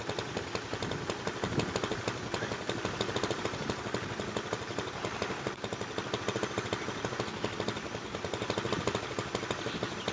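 Small boat engine running faintly and steadily, a rapid, even putter of many ticks a second over a low hum.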